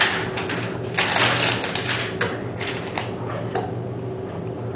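Aluminium foil crinkling and rustling under the hands in crackly bursts, fading to a faint rustle after about four seconds.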